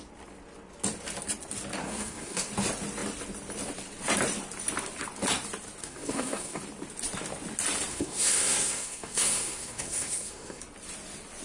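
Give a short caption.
A square Rappi delivery backpack's nylon shell and foil-lined insulated lining rustling and crinkling as it is handled and unfolded, with irregular sharp clicks and taps throughout.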